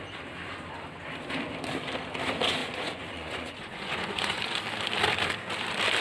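Gritty patter and scraping of potting soil, a mix of sand, compost and clay, being scooped and poured into a black plastic polybag, with the plastic rustling. The pouring is heaviest about two and a half seconds in and again near the end.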